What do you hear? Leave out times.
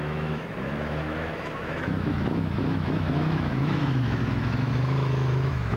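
Motorcycle engines running at low revs, pitch rising and falling.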